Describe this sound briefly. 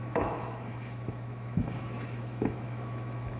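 A rolling pin rolling out thin dough on a floured worktop: rubbing strokes with about ten irregular sharp knocks as the pin and dough are set down on the counter. A steady low hum runs underneath.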